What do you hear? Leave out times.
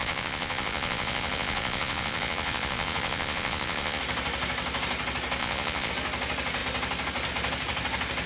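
Belt-driven puffed-snack screw extruder running steadily under load, a rapid, even mechanical clatter that does not change, as it pushes out a continuous puffed rope.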